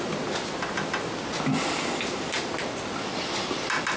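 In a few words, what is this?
food handling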